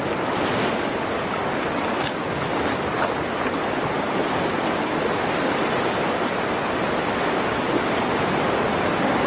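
Rushing stream water, a steady even hiss with no break.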